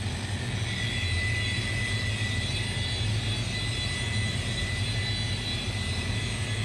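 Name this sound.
machine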